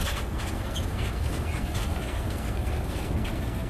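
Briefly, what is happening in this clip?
Steady low rumble of a 40-seat coach bus's engine and tyres, heard from inside the cabin as it drives along at an even speed.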